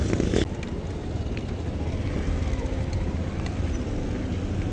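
Street traffic noise with wind rumbling on the microphone of a moving bicycle; a louder patch with some voices in the first half-second, then steady.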